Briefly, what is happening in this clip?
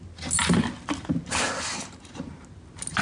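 A dog nosing and snapping at a wooden board with holes: irregular clattering knocks and jingling from the board and its collar.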